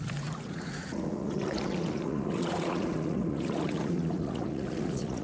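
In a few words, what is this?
motor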